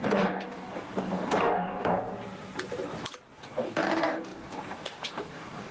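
PVC drain pipe and elbow fittings clunking and clattering as they are pulled apart and handled after a dry fit: a string of knocks, several ringing briefly.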